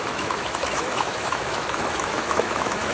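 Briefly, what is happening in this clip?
Shallow rainwater running fast over a flat rock crossing, heard close to the water surface as a steady rushing, with occasional small splashes.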